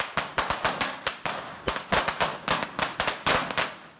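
Higad firecracker going off: a rapid, uneven series of sharp bangs and pops, several a second, over a crackling hiss, with a short lull near the end.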